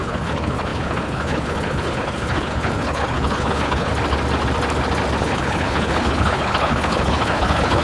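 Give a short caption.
Scania 143H tipper truck's V8 diesel engine idling steadily.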